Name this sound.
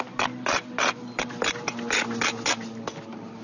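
hand tool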